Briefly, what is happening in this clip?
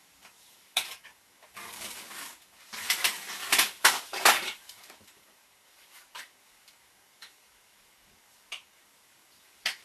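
Old linoleum being torn and scraped up off a travel trailer floor: three clusters of crackling, scraping bursts, with scattered clicks and knocks between them.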